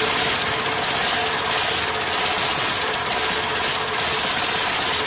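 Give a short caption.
Home-built diesel engine running steadily with a loud clatter and a strong steady hum.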